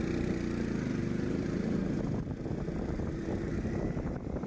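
Motorcycle engine running steadily under way, heard from on board the moving bike.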